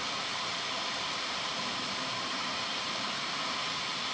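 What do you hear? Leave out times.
Corded electric drill running steadily at full speed, a small cobalt pilot bit boring through heavy steel.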